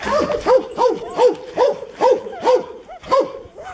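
Seven-week-old puppies yipping: about eight short, high calls in quick succession, roughly two a second.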